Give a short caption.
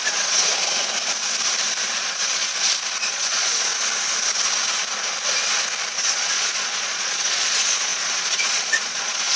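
Freightliner coal hopper wagons rolling past: a steady rush of wheel-on-rail noise with a high hiss and faint scattered clatter.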